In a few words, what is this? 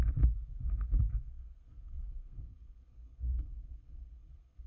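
kayak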